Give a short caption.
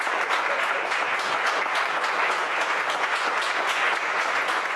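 Audience applauding steadily, a dense patter of many hands clapping.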